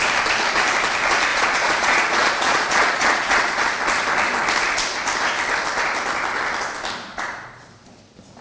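Applause from a small seated audience, the clapping dying away about seven seconds in, followed by a moment of near silence.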